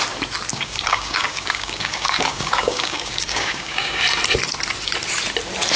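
A dog licking and chewing pieces of stir-fried meat: faint, irregular smacks and crunchy bites.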